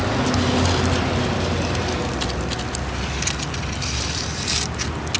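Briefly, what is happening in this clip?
Wood fire crackling in the firebox of a small wood-fired kiln.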